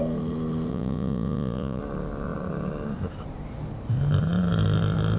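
Low, drawn-out groaning of zombies, performed as voices. One groan is held at a steady pitch for about three seconds, and a second begins about three and a half seconds in.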